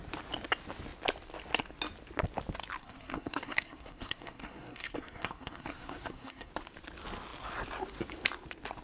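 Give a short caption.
A person eating close to the microphone: irregular biting and chewing mouth sounds with many small, sharp clicks.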